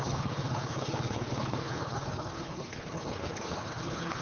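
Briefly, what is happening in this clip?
Motor vehicle engine running steadily, with outdoor street noise.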